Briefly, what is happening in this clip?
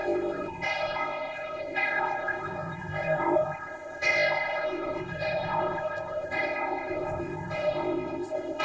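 Church bells ringing a peal.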